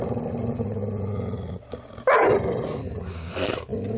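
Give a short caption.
A dog grumbling in drawn-out vocalizations.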